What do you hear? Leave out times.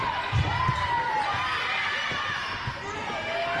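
Volleyball game in a large gym: girls' voices calling and shouting over the court, with scattered ball hits and bounces and sneaker squeaks, echoing in the hall.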